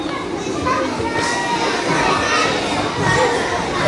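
Many young children talking among themselves at once in a large hall, a steady chatter of overlapping voices with no single speaker standing out.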